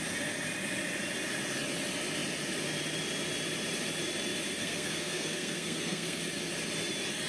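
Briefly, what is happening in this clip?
Turbocharger rotor spinning at about 20,000 rpm on a high-speed dynamic balancing machine: a loud, steady jet-like rush of air with a thin whine.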